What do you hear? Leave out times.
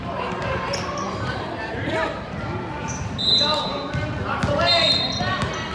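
A basketball bouncing on a hardwood gym floor amid voices in a large, echoing hall.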